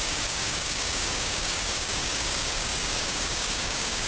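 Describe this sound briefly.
Steady white noise: an even, unchanging hiss, strongest in the treble.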